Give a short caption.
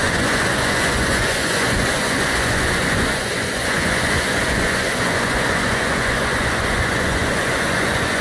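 Small surf breaking and washing up a sandy beach in a steady wash of noise, with wind buffeting the microphone.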